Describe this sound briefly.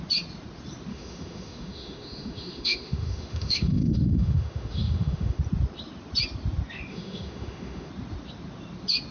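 Barn swallow chirping: short high calls repeated many times throughout, often in quick clusters.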